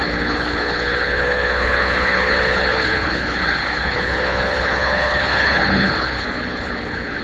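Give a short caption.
Yamaha R1 inline-four sportbike engine at speed, with wind rushing past.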